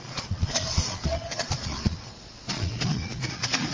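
Low background noise on a video-call microphone with scattered faint clicks and rustles, a run of quick clicks a little past the middle.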